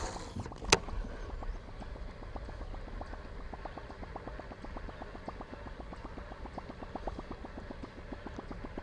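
Baitcasting reel: a brief rush of line paying out on the cast, a sharp click about half a second in as the reel is engaged, then rapid, even ticking as the lure is reeled back in.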